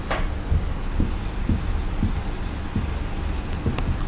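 Marker pen writing on a whiteboard: a faint run of short strokes as words are written out.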